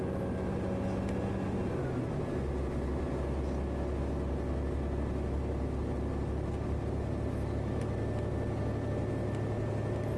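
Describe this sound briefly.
Cummins ISL 330 diesel six and Allison B500R automatic transmission of a 2011 New Flyer D60LFR articulated bus under way and accelerating.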